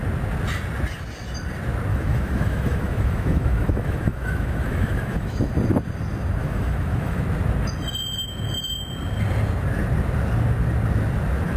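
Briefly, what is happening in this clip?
CN freight train rolling past, a steady rumble and clatter from its tank cars and flatcars.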